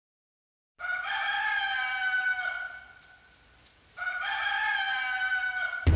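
Two recorded rooster crows, each about two seconds long and falling in pitch at the end, the first starting about half a second in, opening a wrestling entrance theme; a drum kit comes in at the very end.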